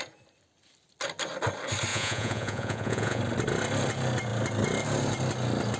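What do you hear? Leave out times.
Zim 350 ATV engine: a few faint knocks.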